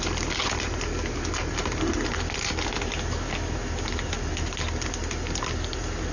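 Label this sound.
foil wrapper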